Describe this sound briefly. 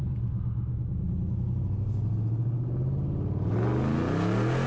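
Built V8 car engine heard from inside the cabin, cruising steadily.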